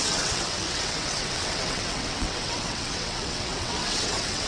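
Steady outdoor noise of wind and waves, with wind rumbling on the microphone. A single short thump comes about halfway through.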